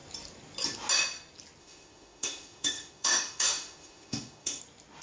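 An eating utensil clinking and scraping against a ceramic plate, with a dozen or so sharp, irregular clinks, as chopped salmon tartare is stirred to work in the olive oil dressing.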